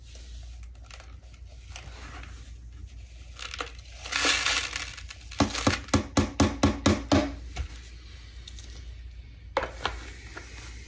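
Dirt, dog hair and debris pouring out of a cordless stick vacuum's plastic dirt bin into a trash can, then a quick run of about eight sharp knocks as the bin is rapped to shake the rest loose. A single click near the end as the filter cap is fitted back on the bin.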